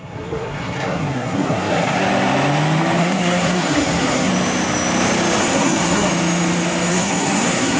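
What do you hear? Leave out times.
Mud trucks on huge tyres running hard at high revs through a water-filled mud pit.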